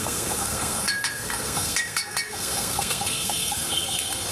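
Food sizzling on a hot pan or in oil, with a metal utensil clinking sharply against the pan several times, in two quick clusters between about one and two and a half seconds in.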